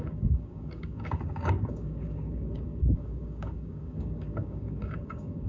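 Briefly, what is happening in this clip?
Hands handling speaker wire at the subwoofer's circuit board: scattered light clicks and taps.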